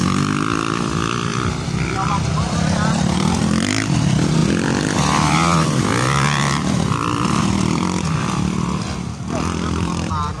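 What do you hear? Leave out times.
Several 150cc-class motocross dirt bikes racing on a dirt track, their engines revving up and down as riders pass and pull away, pitch rising and falling with overlapping bikes. Crowd voices chatter underneath.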